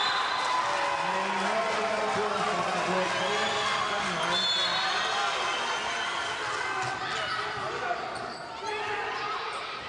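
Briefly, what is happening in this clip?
Indoor handball game sounds in a reverberant sports hall: the ball bouncing on the hall floor, overlapping shouting from players and spectators, and a few short high-pitched tones.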